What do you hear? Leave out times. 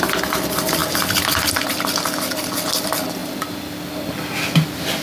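Blue slime mixture stirred in a white bowl with a craft stick.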